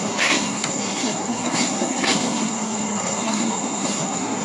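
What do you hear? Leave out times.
Insects trilling steadily at one high pitch over a soft, even outdoor hiss. A short, sharp noise.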